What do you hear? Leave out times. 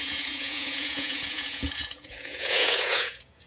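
Small gravel poured into a glass jar.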